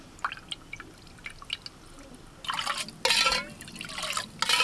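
Grape juice being mixed in a steel bowl: a few light clinks and drips, then, from a little past halfway, a ladle pouring the juice back into the bowl in several splashing pours.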